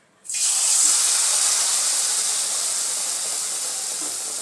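Hot oil in a kadai sizzling as a slice of bread coated in biuli dal (urad dal) batter is lowered into it; the sizzle starts suddenly about half a second in and then eases off slowly.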